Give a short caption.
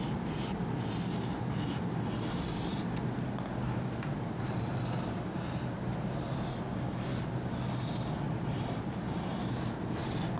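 Chalk scratching on a chalkboard in a series of short, irregular drawing strokes, faint over a low steady room hum.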